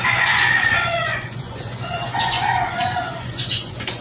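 A rooster crowing: two crows in a row, the second lower in pitch.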